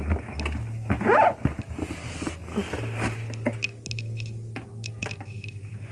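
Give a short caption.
Cardboard boxes being handled and shifted.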